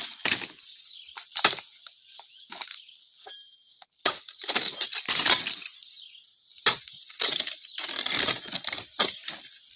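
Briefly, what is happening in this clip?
Dodos chisel on a long pole jabbed into the frond bases of an oil palm: cracking chops and the rustle of heavy palm fronds, in bursts of strikes with short lulls between.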